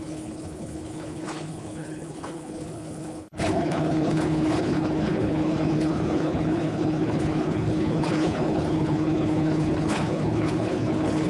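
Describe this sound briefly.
Steady hum of commercial kitchen equipment with a couple of low tones.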